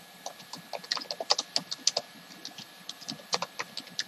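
Typing on a computer keyboard: a quick, irregular run of faint key clicks as a line of text is entered.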